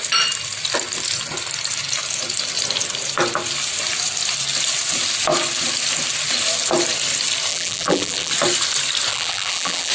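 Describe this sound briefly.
Sliced onions sizzling in hot oil in a wok, stirred with a wooden spoon that knocks against the pan several times.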